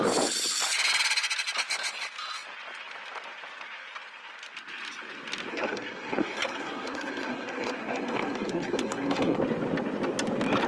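Ford Model T rolling with its engine not yet running: a steady rattle and road noise that grows louder over the last several seconds, with scattered clicks.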